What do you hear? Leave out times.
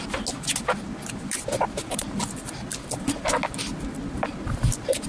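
Strips of paper being handled and stuck down with sticky tape on a card.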